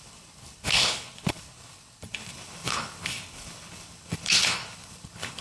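Slow footsteps on a rubble-strewn floor: a handful of sharp scuffing steps a second or two apart, the loudest about half a second in and again past the middle.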